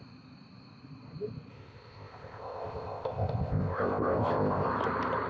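Steady high-pitched chirring of insects in the evening. From about halfway through, a broad rushing noise with a low rumble swells up and fades, with a few short rustles near the end.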